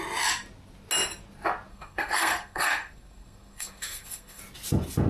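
A brush scrubbing the body of an AL-KO EKS 2000/35 electric chainsaw in short, uneven strokes that speed up in the second half, with a sharp click near the middle and two dull knocks near the end.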